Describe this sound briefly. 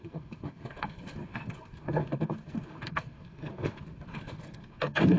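Irregular wooden knocks and bumps aboard a small wooden outrigger canoe, with water against the hull.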